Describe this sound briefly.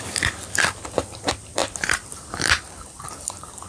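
Chunks of chalk being bitten and chewed.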